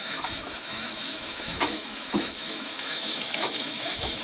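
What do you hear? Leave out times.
Wind blowing across the microphone on an open boat deck.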